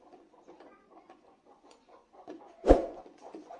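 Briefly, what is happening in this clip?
Handwork on a motorcycle side panel: light clicks and scrapes of a small socket driver loosening a bolt.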